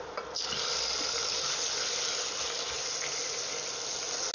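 Raw pork pieces dropped into hot oil in a pot start sizzling suddenly about half a second in, and the steady sizzle goes on, with a short knock near the end.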